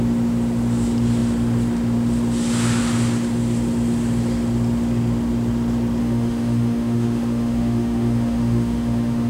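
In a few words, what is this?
hum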